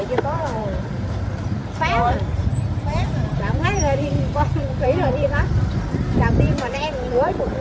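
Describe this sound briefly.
Busy street-market ambience.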